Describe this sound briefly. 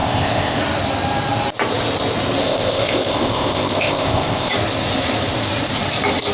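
Singaras deep-frying in hot oil, a steady sizzle, with a few sharp clicks of a utensil against the pan as they are stirred and turned to brown.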